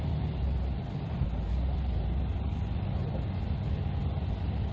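Airport passenger bus driving along, heard from inside the cabin: a steady low engine and road rumble.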